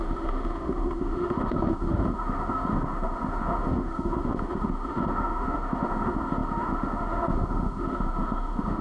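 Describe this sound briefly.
Tyres rolling fast over a loose gravel track.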